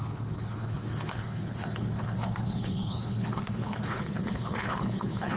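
Small quadcopter drone's propellers whining in flight, the pitch dipping and rising several times as it is throttled and turned. A few short clicks sound over the whine.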